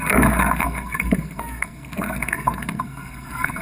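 Water splashing and lapping against a stand-up paddleboard as it is paddled, with irregular paddle-stroke splashes, busiest about half a second in.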